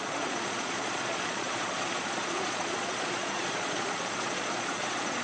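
Waterfall spilling down rock ledges into a pool: a steady rush of falling water.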